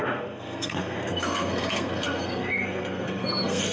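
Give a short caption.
Komatsu hydraulic excavator moving and dropping large quarry stone: its diesel engine runs steadily under a constant clatter of rocks knocking together, with high squeals and scrapes of the steel bucket grinding on stone.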